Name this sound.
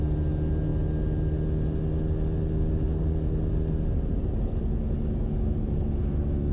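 scooter engine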